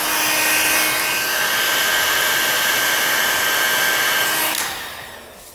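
Electric heat gun blowing steadily for about four and a half seconds, with a thin whine over its airflow, then switched off with a click and winding down over about a second. It is heating the outside of the car window so the tint film shrinks back onto the glass.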